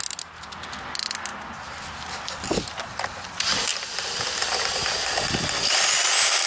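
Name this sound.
cordless drill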